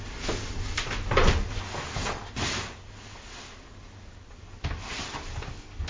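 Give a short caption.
Footsteps with scattered small knocks and clicks, irregularly spaced, over a faint steady low hum.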